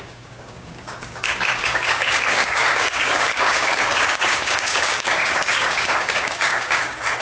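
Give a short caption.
Audience applauding.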